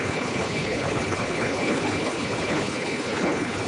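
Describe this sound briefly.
Sawmill line machinery running: a steady loud mechanical din of motors, circular saws and chain conveyors.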